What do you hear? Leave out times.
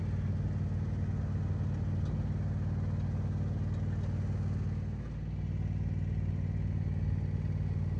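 Small engine running steadily at one constant speed.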